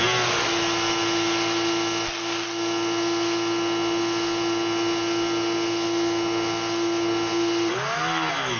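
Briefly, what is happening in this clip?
Pressure washer running steadily with the hiss of its spray blasting loose paint and surface rust off a pickup's roof.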